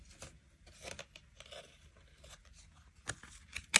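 Oracle cards being drawn from a deck and laid on a table: a few faint clicks and rustles, with a sharper snap just before the end.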